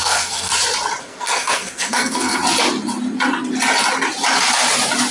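Handling noise from a potted Nepenthes pitcher plant being lifted and moved: irregular rustling of its leaves with light knocks of its pot.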